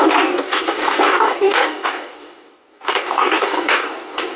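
Plastic bags crinkling and plastic toy kitchen pieces clicking and clattering as they are handled and unpacked, with a child's voice falling in pitch and trailing off at the very start. The sound cuts out completely for about half a second a little before the middle.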